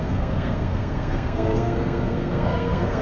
neoscenes: 333 bus stop with sax